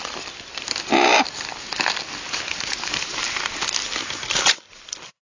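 A crow gives one short, loud, harsh caw about a second in, among scattered light clicks and scuffs on the ground. The sound cuts off suddenly near the end.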